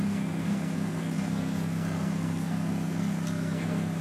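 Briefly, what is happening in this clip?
A loud, steady low hum throughout.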